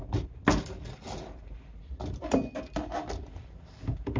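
Irregular light clicks, taps and rustles of small parts, wires and tools being handled at a workbench.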